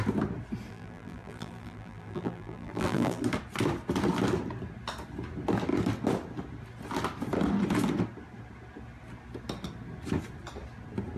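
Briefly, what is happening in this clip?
A kitten batting a golf ball around an indoor putting mat.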